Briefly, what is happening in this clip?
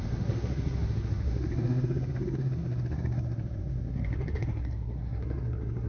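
Pickup truck engine running under load while pulling on a tow strap through deep snow.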